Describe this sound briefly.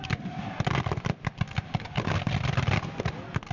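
Black-powder musket fire from Civil War reenactors' battle lines: a dense, continuous crackle of scattered shots.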